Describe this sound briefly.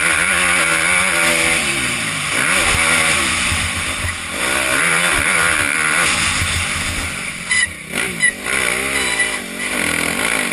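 Motocross bike engine heard from the rider's helmet, revving up and dropping off again and again as the rider works the throttle around the track.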